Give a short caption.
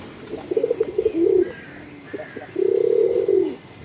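Domestic pigeons and doves cooing.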